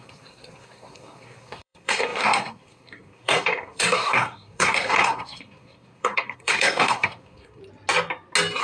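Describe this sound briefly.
Metal spatula scraping and clattering against a metal kadhai while stirring paneer cubes into a thick gravy.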